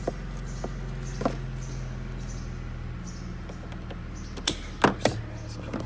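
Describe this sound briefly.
Battery tester's clamps being fitted onto a car battery terminal and the leads handled.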